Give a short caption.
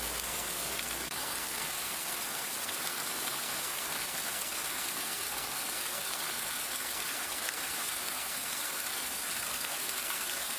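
Heavy rain pouring steadily, a dense even hiss of water splashing on gravel and grass.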